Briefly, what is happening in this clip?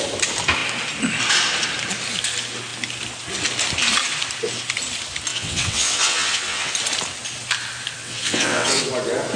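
Climbing rope and harness webbing rustling as they are handled, with irregular clicks and clinks of carabiners and metal rope devices, and faint voices in the background.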